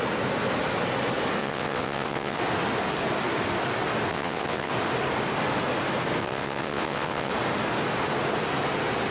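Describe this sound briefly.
Mountain creek rushing over rocks and small drops: a steady, even rush of water.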